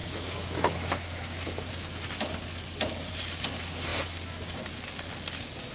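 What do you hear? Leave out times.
Beef and chicken sizzling on the grate of a charcoal grill, a steady crackling hiss, with a few light clicks of metal tongs against the grate and meat.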